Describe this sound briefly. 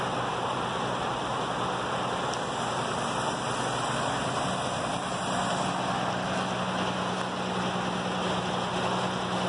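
Diesel engine of a knuckle-boom crane truck running steadily at a raised speed to drive the crane's hydraulics while it lifts a speedboat, over a steady rushing noise.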